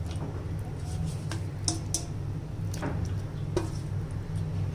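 A few light clicks and soft taps as pieces of fish are laid into a clay pot of curry gravy, over a steady low hum.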